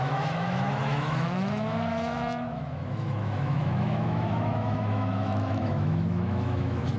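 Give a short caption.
Two drift cars' engines revving up and down in repeated rising and falling sweeps, their pitches crossing.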